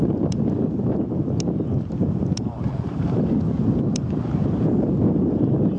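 Wind buffeting the microphone, a loud, continuous gusty rumble. A few sharp clicks sound about a second apart over it.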